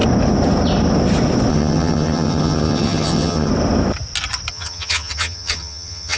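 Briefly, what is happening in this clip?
Red deer stag roaring in the rut.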